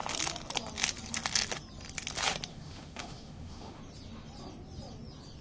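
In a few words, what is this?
foil wrapper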